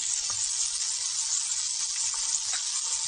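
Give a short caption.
Tofu slabs sizzling in hot oil in a ridged grill pan.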